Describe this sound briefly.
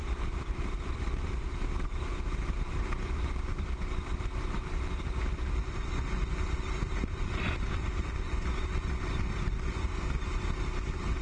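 Motorcycle cruising at steady highway speed: a steady engine drone under heavy low wind rumble on the microphone.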